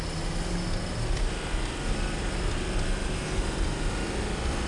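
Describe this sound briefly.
2008 Ford F250's 6.4 L Power Stroke turbo-diesel V8 pulling the truck under acceleration, heard from inside the cab with road and wind rumble, getting gradually louder as the truck speeds up through the automatic transmission's gears.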